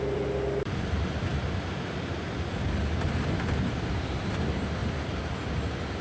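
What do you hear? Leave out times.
Motor vehicle running.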